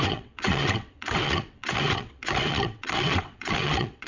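Food processor pulsing, chopping onion and carrot chunks in its bowl: short, even bursts of the motor and blade, a little under two a second.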